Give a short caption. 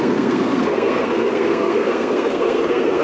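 Bamboo train (norry) running along the rails: the steady drone of its small engine mixed with wheel and rail noise and wind.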